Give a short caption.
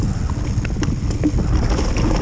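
Mountain bike rolling fast down a dirt trail strewn with leaves: tyres rumbling over the ground, with scattered sharp clicks and knocks as the bike rattles over bumps. Wind buffets the bike-mounted camera's microphone.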